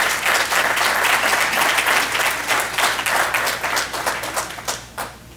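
Audience applauding, with many hands clapping together, tapering off and dying away near the end.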